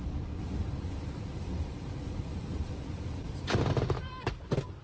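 Steady road and rain noise inside a moving car, then, about three and a half seconds in, a lightning strike close ahead gives a loud, sharp thunder crack, followed by a few more bangs over the next second.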